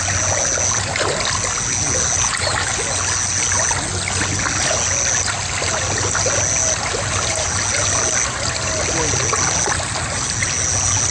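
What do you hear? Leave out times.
Pond water trickling and lapping, with small splashes where catfish break the surface.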